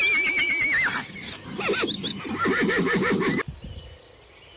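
A horse whinnying: one long quavering neigh that starts high and falls, then lower wavering calls, cutting off suddenly about three and a half seconds in.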